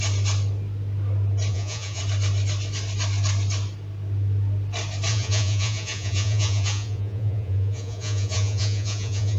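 Carrot being grated on a small flat stainless-steel hand grater: quick rasping strokes in four bursts of about two seconds each, with short pauses between. A steady low hum lies underneath.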